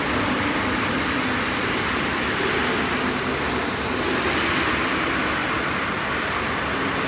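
Steady machinery noise of a steel fabrication hall: an even, unbroken hiss with a faint low hum underneath.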